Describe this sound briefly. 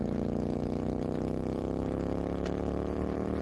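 Hyosung GT250R's 250 cc V-twin engine running through a freshly fitted Mark Performance titanium racing exhaust. The engine note rises slowly and steadily in pitch as the revs climb.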